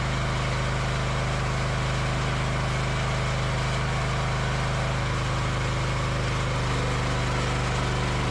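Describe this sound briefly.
Honda engine on a hydraulic log splitter running steadily, its note shifting slightly a few times.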